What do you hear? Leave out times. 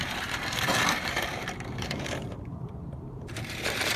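Die-cast toy cars scraping along a plastic toy track, first as two longer rasping stretches.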